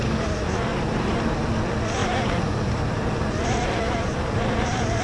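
Snowmobile engine running steadily while riding along a snowy trail, a buzzing whine that wavers slightly in pitch over a low rumble, with brief bursts of hiss about two seconds in and again a little later.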